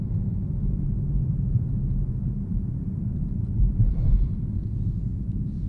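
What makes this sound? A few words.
car interior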